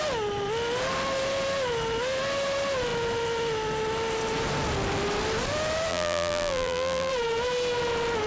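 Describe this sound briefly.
Electric motors and propellers of an FPV quadcopter whining in flight.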